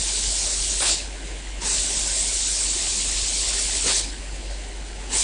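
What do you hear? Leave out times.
Air spray guns of an automatic painting machine hissing as they spray.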